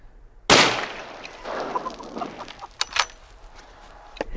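.308 rifle firing a single 180-grain round: one sharp crack under a second in, with a short decaying tail. About two seconds later come two quick sharp clicks.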